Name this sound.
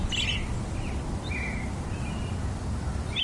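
songbird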